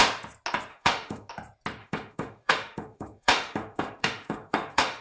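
Cardamom pods pounded in a small white mortar with a pestle: quick, even strikes, about three or four a second, that stop about five seconds in.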